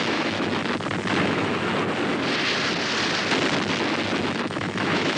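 Explosive charges going off together on a hillside: a sudden start, then a continuous dense rush of blast noise.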